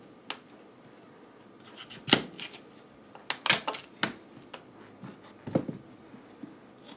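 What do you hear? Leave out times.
Kitchen knife chopping raw sweet potatoes into large chunks: irregular sharp knocks as the blade cuts through and strikes the cutting surface, sometimes several in quick succession.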